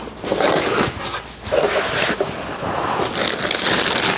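Plastic bags crinkling and a cardboard box rustling as bagged cables are handled and lifted out, in short, irregular rustles.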